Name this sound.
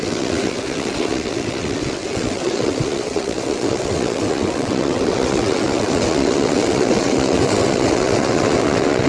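ocean waves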